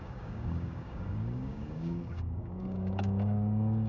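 Muffler-deleted 3.5-liter V6 of a 2013 Ford Explorer, heard from inside the cabin, pulling under throttle from low revs: its exhaust drone rises in pitch, dips once past the middle, then climbs again and is loudest near the end.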